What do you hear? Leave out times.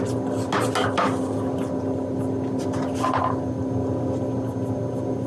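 An iPad in a folio case being handled and closed on a desk.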